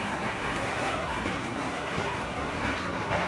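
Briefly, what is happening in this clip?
Freight train of covered grain hopper cars rolling past, a steady rumble of wheels on rail.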